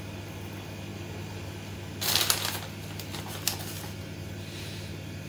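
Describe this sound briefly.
Plastic bag crinkling in three short bursts as a hand takes out grated cheese to sprinkle, over a steady low hum.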